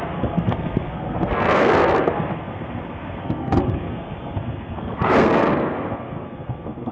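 Taal volcano's phreatic eruption rumbling, with heavy booming surges of noise about every two seconds and a sharp crack about three and a half seconds in.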